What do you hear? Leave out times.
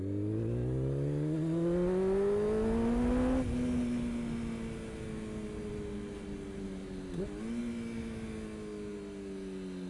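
Honda CBR600 inline-four motorcycle engine, heard from the rider's seat. The engine note sinks as the bike slows.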